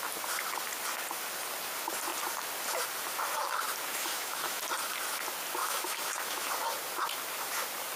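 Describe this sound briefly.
Six-day-old husky puppies suckling at their mother: faint wet smacking and clicking from many small mouths.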